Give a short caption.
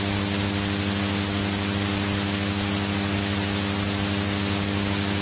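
Steady electrical mains hum with hiss on an audio feed: a stack of even, unchanging tones under a constant hiss, with nothing else.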